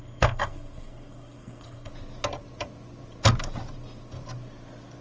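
Scattered clicks and knocks of a small hand tool and a circuit board being handled, about five in all, the loudest about three seconds in, over a steady low hum.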